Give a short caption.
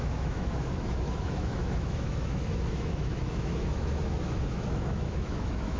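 Combine harvester running close by, a loud, steady engine drone with no let-up.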